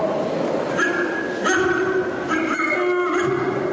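A person doing a vocal imitation of a dog into a microphone: several short, pitched yelps and whines, roughly a second apart.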